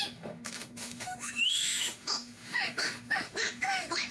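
Toddler babbling and squealing in short high calls, with one louder squeal about one and a half seconds in. Diaper and wipes packaging rustle and crinkle alongside.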